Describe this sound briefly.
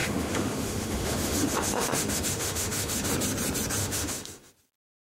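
A scratched watch crystal being polished by hand with sandpaper and compound.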